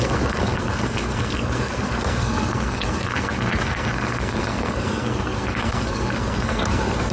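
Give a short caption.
Pot of Busan fish cake soup simmering, a steady bubbling, while a metal ladle stirs and scoops the broth. A handful of sharp clinks of metal on the pot stand out.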